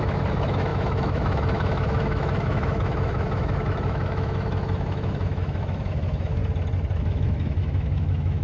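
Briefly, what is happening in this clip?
Cummins diesel engine of a 2007 Peterbilt 386 tractor idling steadily.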